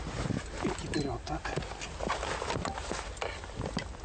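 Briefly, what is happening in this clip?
Folding camp cot being taken down: its aluminium frame tubes and hinges click and knock repeatedly as it folds, with the fabric rustling, over a steady low rumble.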